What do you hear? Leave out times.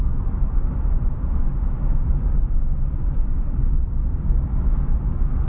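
Steady drone of a car on the move, heard from inside the cabin: engine hum and tyre rumble on the road surface.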